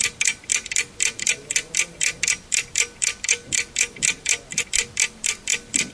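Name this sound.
clock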